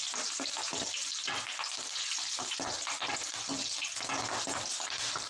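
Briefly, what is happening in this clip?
Green chillies, ginger, mustard seeds and urad dal sizzling and crackling in hot oil in an aluminium kadai, with a perforated metal spoon stirring them: the tempering stage for mango pickle. Many sharp crackles sound over a steady sizzle.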